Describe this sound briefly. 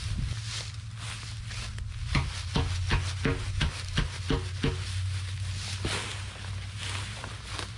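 Dry, overgrown grass rustling and crackling as it is trampled and pushed aside on foot.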